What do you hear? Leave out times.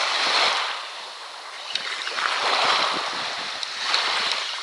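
Water washing around a boat with wind on the microphone.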